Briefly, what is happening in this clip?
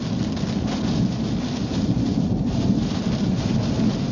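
Heavy wind-driven rain and hail hitting a vehicle's windshield and body in the rear-flank downdraft of a tornadic thunderstorm, with many sharp pelting impacts over a steady downpour. Gusting wind buffets the vehicle, swelling and easing over the roar.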